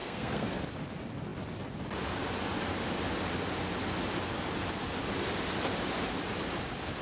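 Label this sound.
wind and rain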